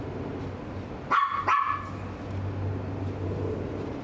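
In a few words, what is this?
dog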